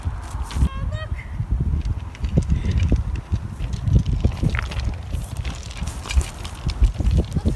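Wind rumbling on the microphone of a handheld camera while walking through long grass, with irregular footfalls and knocks.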